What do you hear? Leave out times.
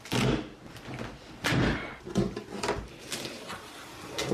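A series of thumps and knocks as a large cardboard box is handled and opened.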